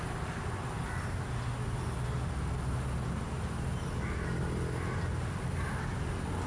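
Steady outdoor background of a low rumble, like distant traffic, with a few faint bird calls about four to six seconds in.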